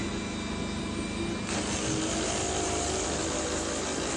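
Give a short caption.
Rotary hammer drill with a long masonry bit boring up into the brickwork of an arch soffit, a loud steady drilling noise that changes abruptly in character a few times.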